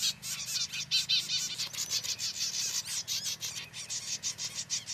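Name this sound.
animal call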